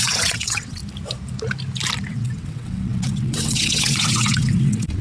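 Water being poured over a skinned snake in a metal wok, splashing and trickling in several bursts as hands rinse it. The longest pour comes about three seconds in, and the sound stops abruptly about four and a half seconds in.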